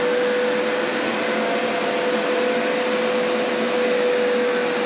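Hoover Power Scrub Elite carpet cleaner running steadily as it scrubs and sucks spilled liquids out of a rug: one steady tone over an even hiss.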